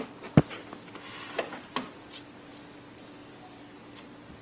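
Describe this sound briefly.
Scattered clicks and knocks from a bulldog puppy and a kitten play-wrestling on carpet.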